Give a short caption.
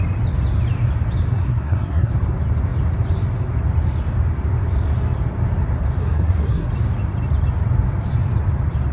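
Steady low background rumble, with small birds chirping on and off throughout.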